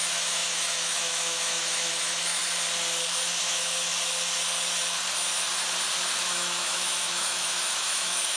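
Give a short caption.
Angle grinder with a sanding disc running steadily and grinding a V-groove into a crack in a fibreglass panel.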